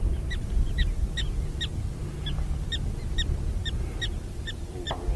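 Prairie dog alarm calling: a steady series of short, high chirps, about two to three a second.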